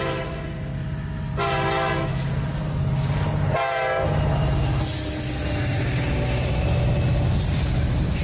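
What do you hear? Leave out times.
Diesel freight locomotive horn blowing a series of blasts as the train passes close by.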